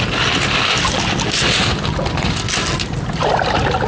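Water splashing and trickling in short irregular bursts, with a few sharp clicks, from a wet cast net holding small fish on gravel.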